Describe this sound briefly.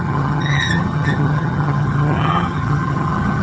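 Gas grill running with its rotisserie spit turning: a steady low hum.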